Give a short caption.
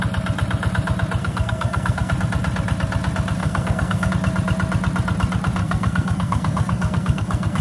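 Single-cylinder diesel engine of a Quick two-wheel hand tractor chugging steadily as it pulls a plow.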